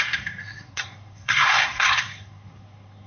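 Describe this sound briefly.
Plastic housing of a washing machine control board being pried open by hand: irregular clicks, snaps and scrapes as the clips release and the cover is worked off.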